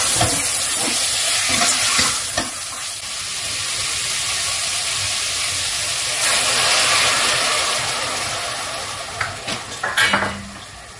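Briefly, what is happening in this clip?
Vegetables sizzling in a hot stainless steel pot as a metal spoon stirs them, with scrapes and taps against the pot.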